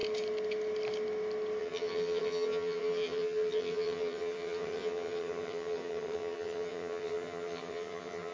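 Steady machine hum at one pitch, with a few light clicks in the first few seconds; it gets somewhat quieter after about four seconds.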